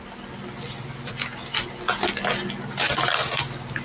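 Lined notebook paper being handled and rustled: a run of short, soft scrapes and a sharp click about two seconds in, then a longer rustle about three seconds in.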